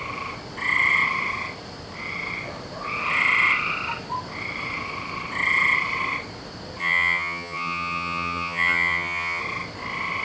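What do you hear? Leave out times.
A chorus of frogs calling.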